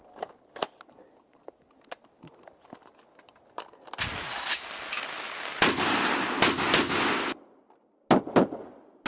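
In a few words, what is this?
rifle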